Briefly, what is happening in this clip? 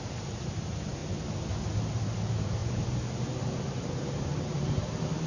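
Steady outdoor background noise.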